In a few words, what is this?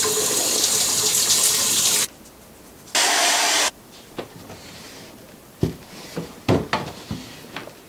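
faucet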